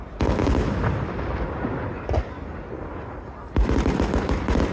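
Aerial fireworks shells exploding: a heavy bang about half a second in, a single bang near the middle, then a rapid string of sharp cracks near the end.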